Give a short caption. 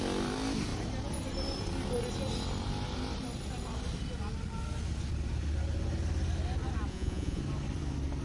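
Busy street ambience: a steady low traffic rumble with passing vehicles, short high tones that come and go, and people's voices in the background.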